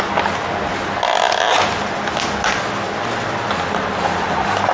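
Packaging handling noise as a neckband Bluetooth headset is worked out of its moulded plastic tray: a half-second scraping rustle of plastic a little over a second in, with scattered light clicks and taps.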